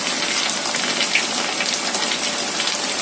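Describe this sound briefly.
Mini tofu martabak parcels in spring roll wrappers deep-frying in plenty of oil over medium-low heat: a steady sizzle with scattered small crackling pops.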